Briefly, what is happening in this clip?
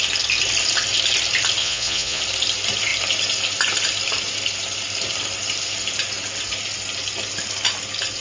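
Sliced onions sizzling in hot oil in a pressure cooker, a dense hiss with scattered pops that slowly eases as the onions settle in the oil.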